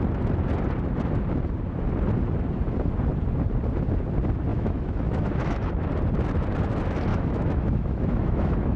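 Volkswagen Tiguan driving along a dirt road: a steady low rumble of tyres and vehicle, with wind buffeting the microphone. A few scattered ticks and rattles come a little past the middle.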